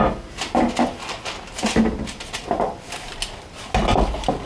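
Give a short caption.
Metal bench scraper scraping and tapping on a floured wooden cutting board as sticky dough is worked loose, with irregular knocks and rubbing from handling on the board.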